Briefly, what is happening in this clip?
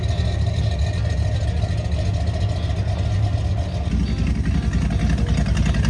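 Classic car engines running. A C3 Corvette's V8 runs with a steady deep tone as the car pulls away.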